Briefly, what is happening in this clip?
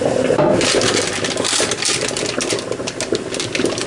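Wet, sticky squelching and clicking as hands press and shape a moist ground-pork filling on a soft sweet-potato-starch skin.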